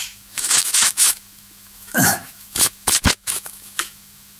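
A 10mm spanner working the neutral-sensor adapter tight into a Triumph Trident T160 gearbox casing, metal on metal. A few short scrapes, then a quick run of clicks about three seconds in, with one sharp, loud click among them.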